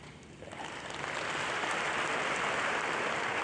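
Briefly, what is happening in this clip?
Large audience applauding.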